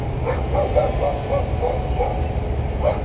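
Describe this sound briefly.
A dog barking in short, irregular barks, now single and now in quick runs, over a steady low rumble like wind on the microphone.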